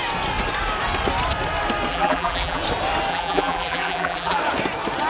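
Battle din: many men shouting and yelling at once, with scattered clashes of weapons and shields.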